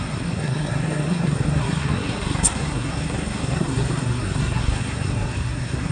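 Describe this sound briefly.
Steady low motor hum, like a vehicle engine running.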